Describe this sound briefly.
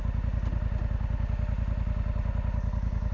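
Polaris Sportsman 850 ATV's twin-cylinder engine idling with an even pulse.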